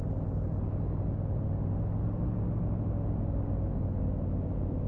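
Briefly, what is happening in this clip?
Tandem paramotor trike's engine and propeller running steadily in flight.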